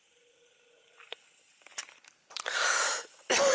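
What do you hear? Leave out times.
A person coughing in short bursts.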